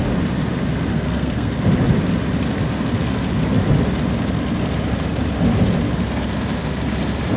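Steady rumble of engine and road noise inside a moving vehicle's cabin.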